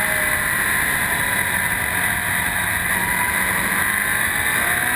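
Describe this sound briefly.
2004 Yamaha R1's inline-four engine pulling hard on a race track, heard from a camera on the bike. Its pitch swings down and back up several times as it slows into bends and accelerates out of them, over constant wind rush.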